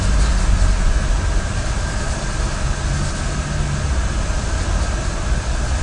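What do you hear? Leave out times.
Bamboo tea whisk whisking matcha in a ceramic tea bowl, over the steady simmer of the iron tea kettle on the sunken hearth.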